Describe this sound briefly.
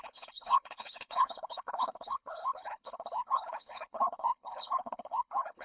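White-breasted waterhen chicks calling for the parent.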